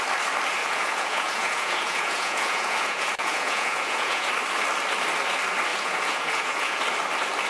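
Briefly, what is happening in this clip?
Audience applauding.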